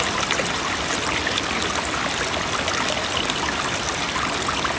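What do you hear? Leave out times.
Small woodland stream trickling steadily over mossy rocks in a low cascade.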